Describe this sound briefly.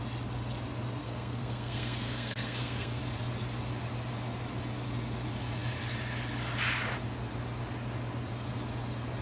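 Butter sizzling in a frying pan over a steady low hum.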